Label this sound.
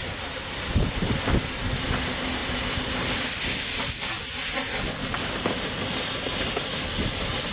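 steam locomotive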